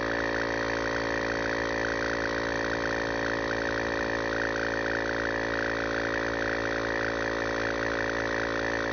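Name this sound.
tyre inflator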